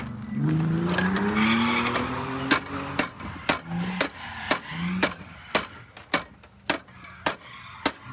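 A run of sharp, evenly spaced knocks, about two a second, starting a little under three seconds in, each with a faint high ring. Before them, a pitched sound rises and wavers for about two seconds.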